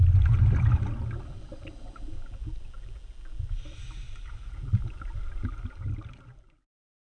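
Underwater sound picked up through a camera's waterproof housing: a low, uneven rumble of water moving against the housing with faint ticks and crackles. It cuts off to silence near the end.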